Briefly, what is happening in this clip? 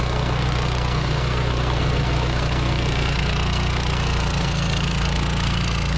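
Mitsubishi engine of an OREC Bull Mower HRC664 crawler flail mower running steadily under load as the machine mows grass.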